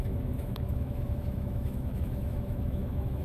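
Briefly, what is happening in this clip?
Interior drive sound of a Scania L94IB city bus: the DC09 five-cylinder diesel's low rumble with the ZF Ecomat 5HP600 automatic gearbox whining over it. The whine sags and fades in the first part.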